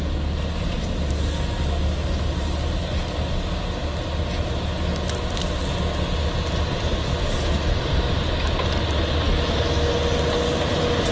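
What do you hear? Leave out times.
Caterpillar 140M motor grader's diesel engine running steadily and growing louder as the grader comes close.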